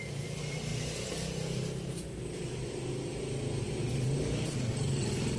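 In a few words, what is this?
kitchen hum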